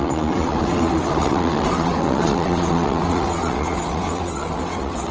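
Diesel engine of a UD Quester tractor unit hauling a container trailer as it drives past, over steady road traffic noise.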